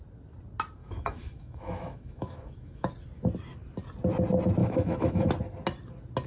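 Metal spoon stirring dry seasoned flour in a glass bowl: a few scattered clicks of the spoon against the glass, then about two-thirds in a quick run of scraping and clinking as it mixes hard.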